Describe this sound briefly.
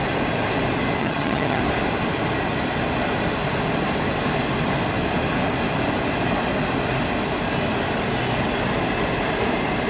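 Passenger train of conventional coaches rolling past.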